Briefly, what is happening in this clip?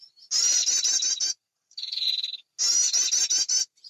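Bird-lure recording of a female perenjak, a small songbird, calling to draw males.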